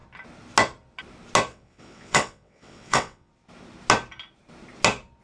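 Hammer blows on a 1-inch dowel, tapping the inner race of a ball bearing onto the planer cutterhead's shaft: about eight sharp taps, a little under a second apart, each moving the bearing a little further on.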